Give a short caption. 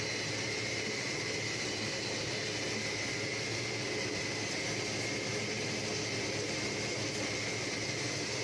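Tractor engine running steadily under load while pulling a land-levelling scraper through soil, heard from inside the cab, with a steady high whine over the drone.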